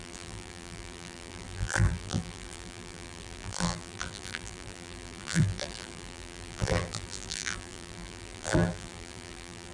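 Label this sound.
slime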